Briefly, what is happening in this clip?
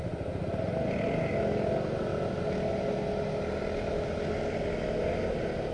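Small motor scooter engine running under way, with a steady low rumble of wind on the microphone.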